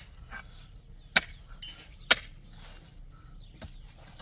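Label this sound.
knock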